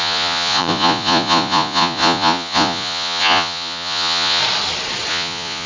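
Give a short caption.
Wooden spoon knocking against a metal cooking pan as boiled greens are stirred and scooped out.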